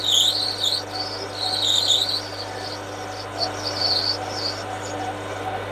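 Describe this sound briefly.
Metal lathe running steadily while the cutting tool turns down a brass bar, with intermittent high-pitched squealing over much of the cut.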